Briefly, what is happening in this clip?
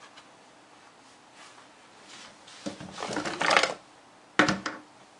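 Cake batter being scraped out of a plastic mixing bowl into cake pans.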